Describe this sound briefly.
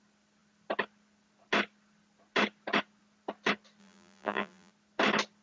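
Dry-erase marker writing on a whiteboard: about a dozen short, sharp strokes at an uneven pace.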